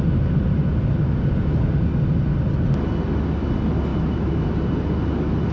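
Passenger airliner's steady engine and airflow rumble, heard from inside the cabin. A faint thin high tone joins about halfway through.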